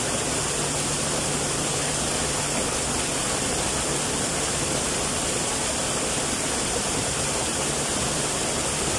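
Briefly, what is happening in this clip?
Small garden waterfall: two thin streams of water falling over rock and splashing into a shallow pool, a steady, even hiss of water.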